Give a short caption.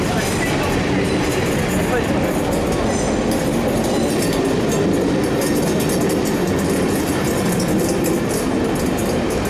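Railway passenger coaches rolling past close by along a platform: a steady rumble of wheels on the rails, with light clicks as they cross rail joints.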